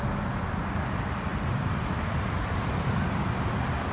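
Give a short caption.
Boat engines running steadily at the ramp, a continuous low rumble.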